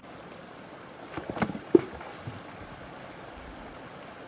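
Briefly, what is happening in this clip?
Shallow mountain creek running, a steady wash of water.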